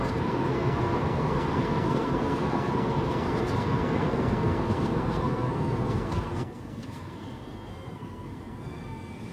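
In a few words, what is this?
car interior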